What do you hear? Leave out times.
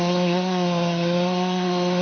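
Chainsaw in a chainsaw mill ripping a board lengthwise from a log, its engine running steadily under load.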